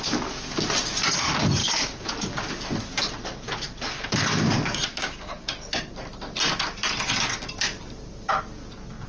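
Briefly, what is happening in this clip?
A run of knocks, thumps and clatter of things being moved and bumped in an office.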